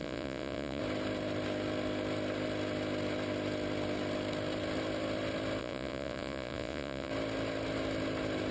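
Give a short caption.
Junior sprint car's engine running hard at racing speed, heard from on board the car. Its pitch sags and climbs back a few times over the lap.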